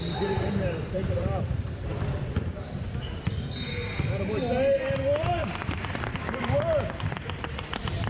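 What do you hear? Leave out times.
Echoing gym ambience at a basketball game: a basketball bouncing on the hardwood floor, short high-pitched sneaker squeaks, and indistinct voices of players and spectators.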